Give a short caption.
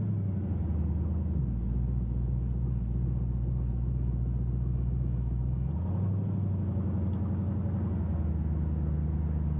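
Twin-turbo 388-cubic-inch LSX V8 of a 1965 Chevelle, heard from inside the cabin: it pulls along at low revs with a steady drone.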